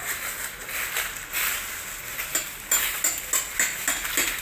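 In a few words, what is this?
taps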